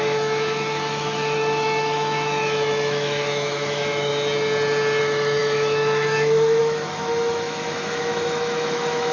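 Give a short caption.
DeWalt 735 thickness planer and shop vac running with a steady whine.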